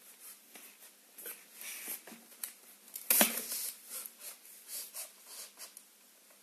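Drawing by hand on paper: a run of short strokes and rustles, with one much louder knock about three seconds in.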